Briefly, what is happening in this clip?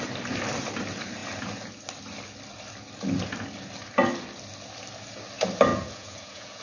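Wooden spatula stirring and mashing soft-cooked tomatoes in an aluminium pot, with a faint sizzle of the masala.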